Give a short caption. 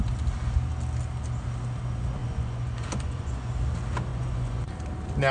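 A steady low hum with scattered light taps and clicks as a plastic slatted shutter is pressed by hand against an RV door window.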